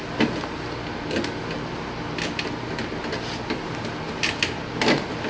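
Light, scattered plastic clicks and ticks as a hand fits a transparent plastic P-trap and threads its plastic slip nut loosely onto the drain pipe.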